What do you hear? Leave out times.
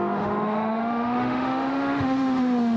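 DAREN MK3 Cosworth sports prototype running flat out up a hill climb, its engine revving hard and rising in pitch through each gear.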